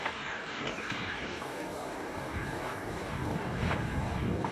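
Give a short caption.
Wind rushing over the microphone while riding a touring bicycle along an open highway.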